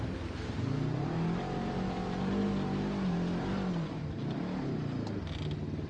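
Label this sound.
UTV engine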